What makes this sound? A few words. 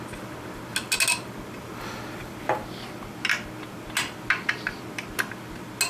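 hex key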